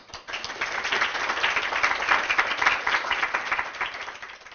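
Audience applauding, many hands clapping together. It builds quickly to full strength, then thins out and stops abruptly near the end.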